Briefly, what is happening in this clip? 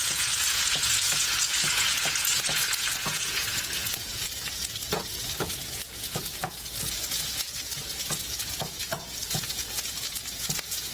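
Egg, ground meat, ham and mixed vegetables sizzling in a frying pan.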